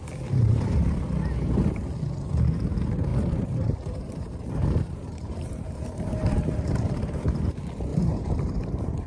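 Outdoor roadside ambience: a low, uneven rumble of wind buffeting the microphone mixed with road traffic, with one short click near the end.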